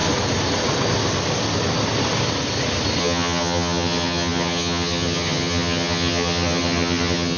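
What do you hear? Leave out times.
Diesel-electric freight locomotives passing close under power: a steady, loud engine drone over the rumble of steel wheels on rail.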